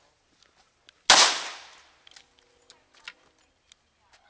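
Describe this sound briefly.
Handgun shots, each a sharp crack with a short echo.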